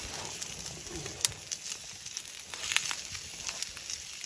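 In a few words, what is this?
wood stove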